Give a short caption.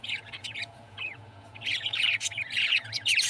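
A cage full of budgerigars chattering together: a dense, continuous stream of quick chirps, warbles and squawks, with a faint steady low hum underneath.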